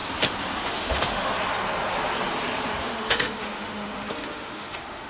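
A storm door clicking and knocking as it is opened and swung, with the loudest knock about three seconds in. Under it is the hiss of a passing road vehicle, swelling and then fading.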